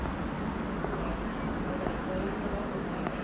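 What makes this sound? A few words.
traffic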